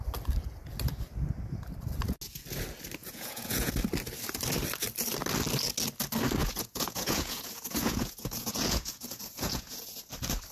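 Snowshoes crunching on snow with each step as a hiker walks. The steps are loudest about three and a half to six and a half seconds in, then fade as he moves away.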